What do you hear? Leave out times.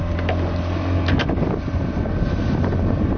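A small fishing boat's outboard motor running steadily.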